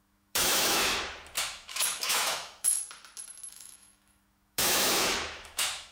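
Two shots from a suppressed bolt-action centrefire rifle, about four seconds apart, each followed by a run of echoes dying away over a couple of seconds. A short low thump comes right at the end.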